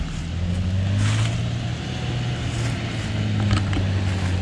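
Pickup truck engine running at low speed as the truck creeps up a dirt trail, a steady low drone that grows a little louder about a second in, with a few short rustling hisses.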